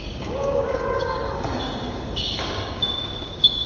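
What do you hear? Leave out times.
Sports shoes squeaking in short, high chirps on the hard court floor as badminton players move and change direction.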